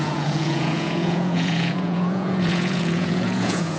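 V8 demolition derby car engines running hard under load, a steady drone that steps up in pitch about a second in, with three short crunching bursts as the cars collide and push.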